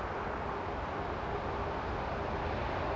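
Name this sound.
freight train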